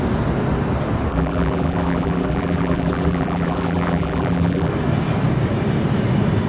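Russian Railways passenger coaches rolling past: a steady rumble and hiss of wheels on rail and running gear.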